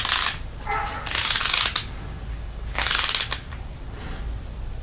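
A long torque wrench ratcheting as it tightens VR6 cylinder head bolts: three bursts of rapid ratchet clicks, each under a second long, about a second apart.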